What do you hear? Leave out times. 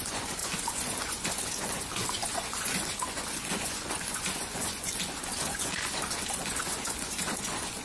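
Steady rain ambience: an even hiss scattered with many small drop clicks.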